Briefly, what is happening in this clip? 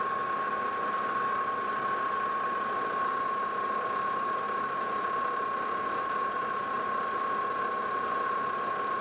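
Metal lathe running steadily under power during internal thread-cutting passes, its gear train giving a constant high whine.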